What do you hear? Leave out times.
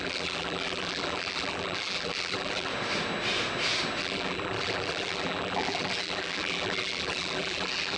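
Train running, heard from inside a Vivalto double-deck passenger coach: a steady rolling rush of wheels on rails with a rapid, uneven rustle and a faint steady high whine.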